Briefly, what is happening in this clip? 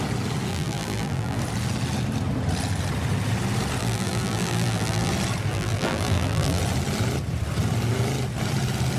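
Several demolition derby cars' engines running and revving together, loud and continuous.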